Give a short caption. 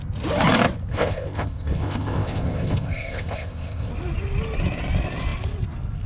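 Electric drivetrains of 1/10-scale RC rock crawlers whining in short bursts as they crawl, with scattered clicks, crunches and scrapes of tyres and chassis on sandstone and grit, over a steady low rumble of wind on the microphone.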